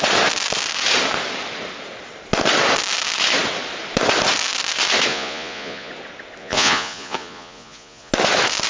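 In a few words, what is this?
fireworks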